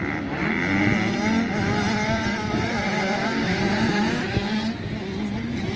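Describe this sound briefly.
Motocross bike engines revving, the pitch rising and falling again and again as the throttle is opened and closed through the turns.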